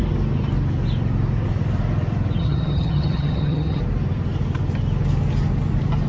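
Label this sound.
animal call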